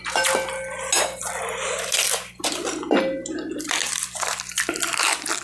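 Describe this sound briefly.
Close-up eating sounds.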